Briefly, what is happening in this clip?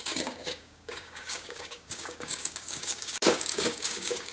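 Cardboard box and plastic packaging rustling and crinkling as a Krups egg cooker is unboxed by hand, with scattered sharp knocks as the box and appliance are set down on the countertop.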